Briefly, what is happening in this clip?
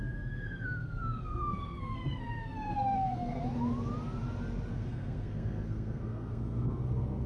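Fire truck sirens wailing, rising and falling in pitch, in three cut-together stretches.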